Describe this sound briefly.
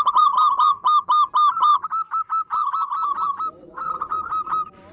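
Zebra doves (perkutut) calling.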